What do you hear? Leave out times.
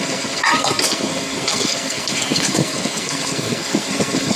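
A steady mechanical hum runs under clicks, taps and scraping as wooden pieces and tools are handled on a tabletop.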